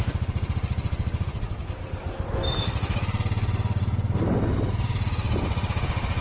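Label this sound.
motorcycle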